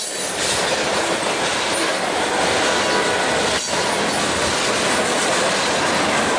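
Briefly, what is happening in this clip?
Freight train of loaded tank cars and covered hopper cars passing at speed: a steady, loud rolling noise of steel wheels on rail.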